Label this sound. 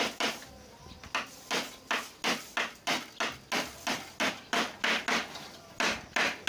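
hammer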